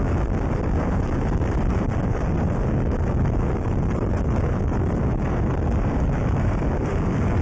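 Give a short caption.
Loud, steady wind rush on the microphone of a camera mounted on a moving motorcycle, covering the engine sound.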